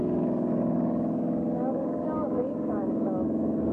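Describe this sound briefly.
A vehicle engine running steadily.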